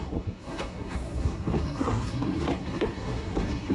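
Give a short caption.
Southern Electrostar electric multiple unit passing along the platform.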